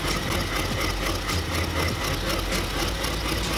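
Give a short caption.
Old Chevrolet pickup truck's engine idling steadily as the truck creeps slowly forward, with a deep, even rumble.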